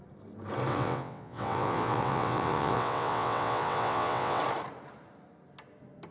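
Willpex WP653 household sewing machine stitching a zigzag test seam: a short run of under a second, a brief stop, then a steady run of about three seconds before it stops. Two light clicks follow near the end.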